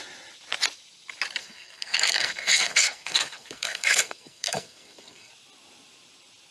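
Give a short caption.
Aluminium pole sections of an ultralight folding camping chair frame, held together by elastic cord, clicking and clacking against each other and into their plastic hub joints as the frame is unfolded.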